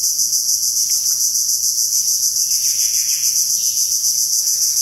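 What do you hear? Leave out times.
Insect chorus: a high-pitched, shrill buzzing with a fast, even pulse.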